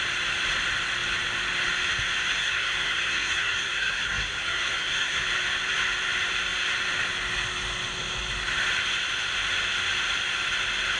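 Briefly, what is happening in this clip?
Sport motorcycle cruising at steady highway speed: wind rushing over the helmet-mounted camera's microphone, with the engine's steady drone beneath.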